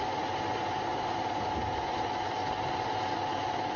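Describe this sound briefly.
A steady, machine-like hum with a constant mid-pitched tone over a whirring hiss, unchanging throughout.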